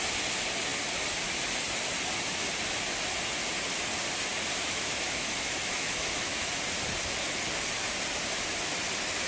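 Ézaro waterfall: a large cascade over granite cliffs, its falling water making a steady, unbroken rush.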